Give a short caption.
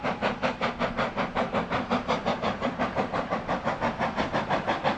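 Steam locomotive working hard up a steep 1-in-13 gradient after a hill start.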